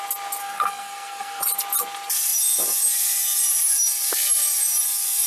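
A few sharp metal clinks as the steel wheel rim is handled, then about two seconds in an angle grinder with a wire cup brush starts scouring the rim's welded joints with a steady, bright hiss.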